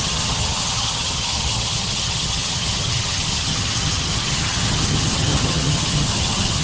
瑞豐村, Luye Township - Cicadas sound
Cicadas sound, Birdsong, Traffic Sound, In the woods
Zoom H2n MS+ XY